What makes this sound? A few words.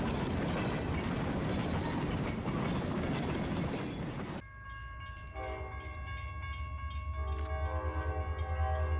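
train horn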